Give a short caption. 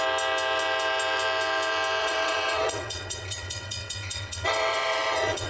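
A bi-level Sounder commuter train passing close by, its wheels and cars rushing on the rails.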